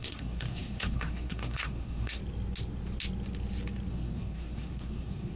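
Plastic back cover of an LG Risio 2 phone being pressed back on, its clips snapping into place as a run of about ten short, sharp clicks over three seconds, with one faint click near the end.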